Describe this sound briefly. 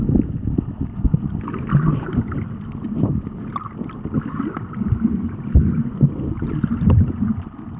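Muffled sloshing and gurgling of water heard from a camera held underwater, with many small irregular knocks and a dense low rumble.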